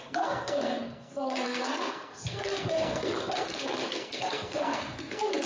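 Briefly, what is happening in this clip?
Several dancers' tap shoes striking the studio floor through a tap combination: quick, uneven clusters of taps and stamps. A woman's voice calls the steps over them.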